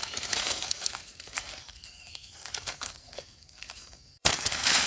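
Dry fallen leaves rustling and crackling as a hand pulls a mushroom up from the leaf litter. The sound cuts out for an instant near the end, then comes back as louder crunching.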